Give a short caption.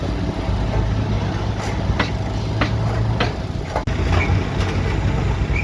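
Construction-site noise: a steady low engine hum with scattered knocks, clicks and scrapes of tools.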